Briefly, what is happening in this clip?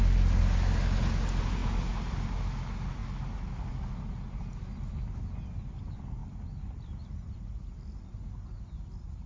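Outdoor field ambience recorded in stereo with a pair of small condenser microphones in ORTF configuration: a steady low rumble with faint buzzing insects.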